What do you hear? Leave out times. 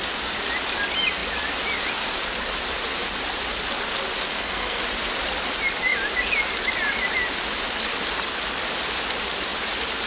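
Steady, even rushing hiss of outdoor ambience, rain-like in character. Short high chirps come in a few times over it.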